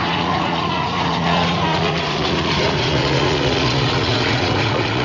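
Piston engines of a P-51 Mustang (Packard Merlin V-12) and an F4U Corsair (Pratt & Whitney R-2800 radial) flying past together in formation: a steady propeller drone whose pitch drops a little over one and a half seconds in and keeps sliding lower as the planes pass by.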